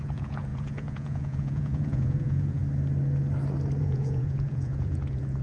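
A mute swan feeding in shallow water, its bill dabbling and splashing with small clicks, after a brief splash of scattered grain hitting the water at the start. A steady low hum runs underneath throughout and is the loudest sound.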